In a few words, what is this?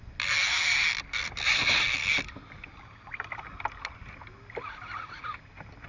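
fishing reel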